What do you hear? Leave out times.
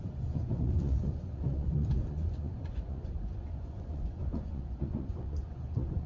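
Nozomi Shinkansen bullet train running, a steady low rumble with faint ticks over it.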